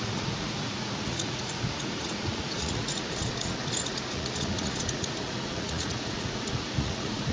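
Small metallic clicks and clinks of a screw and washer being turned by hand while a hemming folder is fitted to an industrial sewing machine's bed, over a steady low hum.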